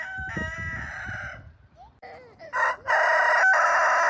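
A rooster crowing twice. The first crow is moderate, and the second, starting about three seconds in, is much louder and longer.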